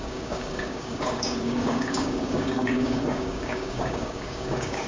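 A person drinking from a glass mug in long gulps: faint swallowing and liquid sounds, with a few distinct gulps between about one and three seconds in.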